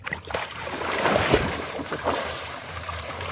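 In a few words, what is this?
water splashing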